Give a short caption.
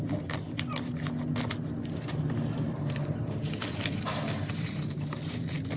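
US dollar bills being handled and counted by hand: faint, scattered rustles and flicks of paper money over a low, steady hum.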